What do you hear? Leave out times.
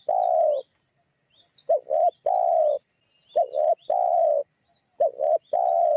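Dove cooing.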